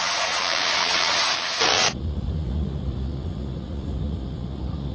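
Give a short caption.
Floodwater from a swollen mountain torrent rushing past, a loud steady hiss.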